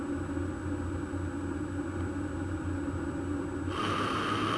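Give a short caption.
Peugeot 208 driving along a road, heard from inside the cabin as a steady low engine and road drone.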